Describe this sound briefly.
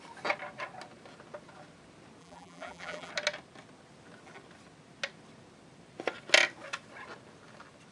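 Hard plastic miniature toy kitchen being handled: scattered clicks and taps as its small parts and cabinet doors are worked.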